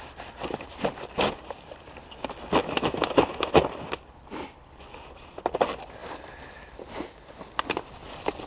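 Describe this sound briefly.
Litter being gathered by hand into a plastic sack: rustling and crinkling plastic and crackling dry grass, with irregular clicks and shuffling steps.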